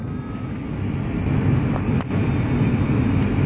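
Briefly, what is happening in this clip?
Cabin noise of a turboprop airliner in flight: a steady, loud drone of engines and propellers with a low hum.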